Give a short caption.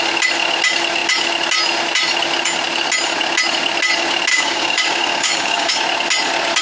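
Diesel tractor engine idling.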